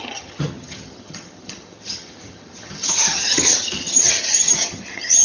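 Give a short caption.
A young Doberman chewing a chicken-leg squeaky toy, setting off rapid high-pitched squeaks in runs.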